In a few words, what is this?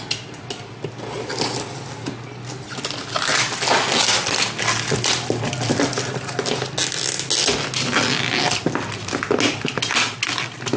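plastic wrap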